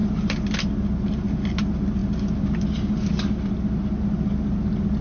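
Chewing a bite of a spinach feta wrap, with a few faint crinkles of its paper bag, over a steady low hum in a car cabin.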